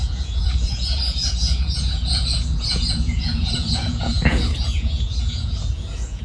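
Mistral MCFLA 48 Style 1 ceiling fan running with a faint, steady low hum, while birds chirp outside.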